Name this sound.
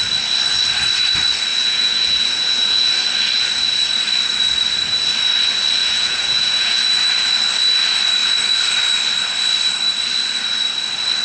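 jet engine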